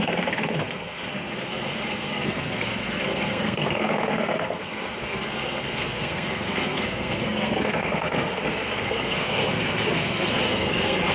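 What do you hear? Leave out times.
Pezzolato PTH 30/50 wood chipper, driven by a tractor through a shaft, running and chipping logs drawn in by its mechanical feed.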